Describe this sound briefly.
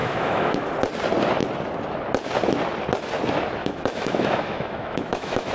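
A 200-shot, 20 mm consumer fireworks battery (cake) firing.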